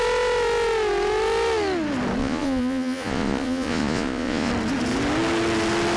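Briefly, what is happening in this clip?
Four Sunnysky 2204 2300KV brushless motors spinning Gemfan 6045 props on a homemade 250-size quadcopter, a loud whine heard from the onboard camera.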